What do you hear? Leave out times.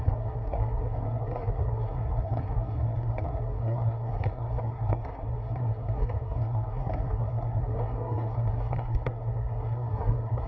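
A bicycle rolling along a concrete sidewalk gives a steady, loud rumble, picked up by a GoPro Hero 4 camera mounted on the handlebars. A few sharp clicks come now and then, as the wheels cross the pavement joints.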